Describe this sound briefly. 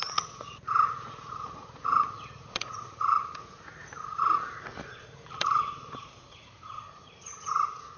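Wild birds calling in the forest.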